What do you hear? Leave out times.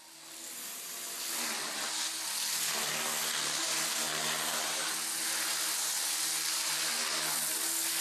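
KDS Chase 360, a 450-size electric RC helicopter, flying 3D freestyle: the motor and rotor blades whine, the pitch sliding up and down with each manoeuvre.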